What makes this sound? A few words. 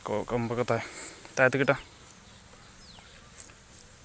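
insects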